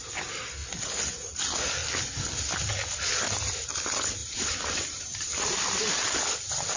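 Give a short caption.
Dry grass and brush rustling and crackling as people push through it and scramble up a scrubby hillside on foot.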